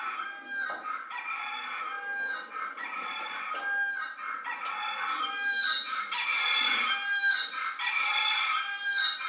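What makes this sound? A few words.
alarm tone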